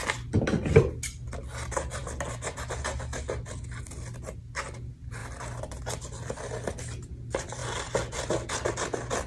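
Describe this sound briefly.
Scissors snipping through sheets of painted paper: a long run of quick, small cuts with the paper rustling in the hand, broken by a few brief pauses.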